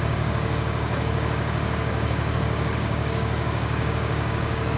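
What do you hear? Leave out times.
Scrap car shell baler's hydraulic power unit running with a steady drone while its grab arm works.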